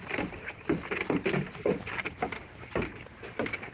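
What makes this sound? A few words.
footsteps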